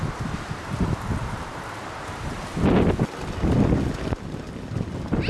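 Wind buffeting the microphone in irregular gusts, the strongest about two and a half seconds in. A short sound rising in pitch comes near the end.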